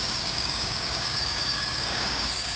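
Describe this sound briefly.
CNC plasma torch cutting slots in 4-inch square steel tube.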